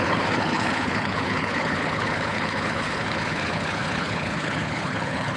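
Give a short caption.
Volvo FH16 truck's 16-litre straight-six diesel idling steadily, heard close from around the chassis.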